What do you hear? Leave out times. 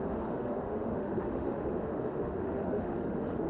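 Steady rushing of fast-flowing river water.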